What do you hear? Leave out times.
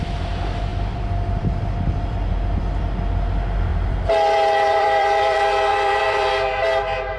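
Air horn of a CSX freight train led by two EMD SD70MAC diesel locomotives sounding the grade-crossing signal, long, long, short, long, as it approaches. Under the horn.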